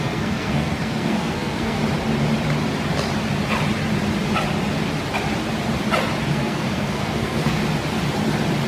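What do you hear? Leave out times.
Steady machinery hum with a hiss over it, the room tone of an aquarium hall from its water pumps and air handling.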